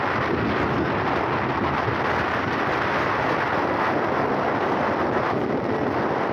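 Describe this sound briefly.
Steady, loud wind rush buffeting the microphone of a phone carried on a moving vehicle, blended with road noise.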